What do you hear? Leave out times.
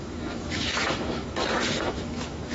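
Sheets of drawing paper and sketchbook pages rustling faintly as they are lifted and turned over by hand, in a few short brushes.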